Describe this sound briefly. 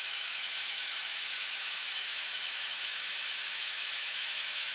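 A steady hiss that stays even throughout, with no distinct knocks or pitched tones.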